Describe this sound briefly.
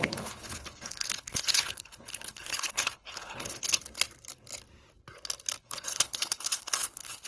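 Hundreds of small magnetic ferrite pebbles clicking and rattling against one another and against a metal tin as they are handled and poured, in waves with short pauses.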